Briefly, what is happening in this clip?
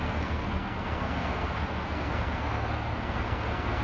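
Wacker Neuson 8003 excavator's diesel engine running steadily under hydraulic work as the arm and bucket move.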